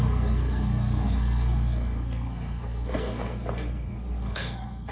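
Steady low hum with faint high chirping over it, mostly in the first half, and one sharp click about four and a half seconds in.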